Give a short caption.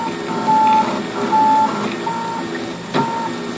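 RepRap 3D printer's stepper motors running, first with a steady whine.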